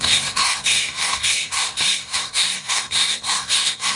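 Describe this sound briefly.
Hand hacksaw cutting a metal piece clamped in a bench vise: rasping back-and-forth strokes in a steady rhythm.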